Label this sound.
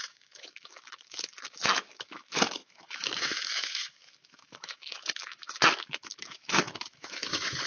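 foil wrapper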